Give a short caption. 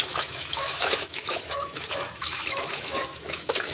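Clothes being hand-washed in a plastic basin of soapy water: hands rubbing and squeezing the wet fabric, with irregular sloshing and splashing.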